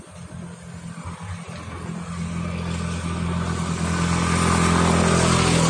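A motor vehicle engine approaching and passing close by: a steady hum that grows louder over several seconds, with a rush of road noise peaking near the end.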